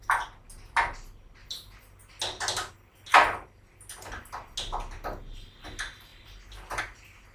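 Scattered light knocks and clicks, about a dozen at uneven intervals, from metal parts of a heavy-duty manual guillotine paper cutter being handled during reassembly after a blade change.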